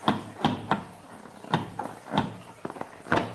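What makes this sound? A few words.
balloon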